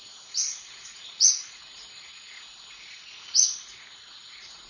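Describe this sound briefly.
Forest ambience.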